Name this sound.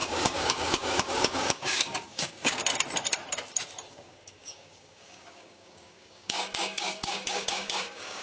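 metalworking tools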